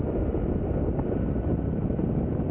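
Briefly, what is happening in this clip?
Steady rush of wind and road noise from a belt-driven electric mountainboard rolling along asphalt at speed, with a faint steady whine.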